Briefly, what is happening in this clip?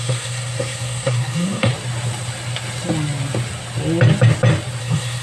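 Chopped onion and garlic sizzling in a little olive oil in a frying pan while being stirred, with scraping and light clicks.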